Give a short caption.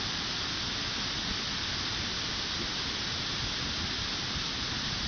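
Steady rush of river water pouring over a low concrete weir, an even roar with no breaks.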